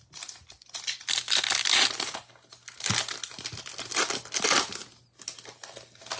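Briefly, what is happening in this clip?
Plastic wrapper of a Panini Contenders football card pack being torn open and crinkled by hand.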